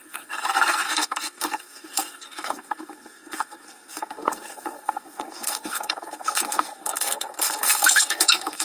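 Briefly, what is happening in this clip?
Tailor's chalk scraping in short scratchy strokes along the edge of a wooden ruler on cotton fabric, marking a line, with the ruler and fabric tapped and shifted on the table.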